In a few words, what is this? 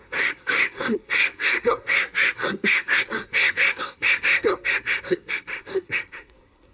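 vocal imitation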